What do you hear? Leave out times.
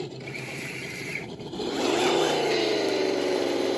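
Electric motor and geared drivetrain of a ROC Hobby Willys jeep RC crawler, whining under throttle as it climbs rocks.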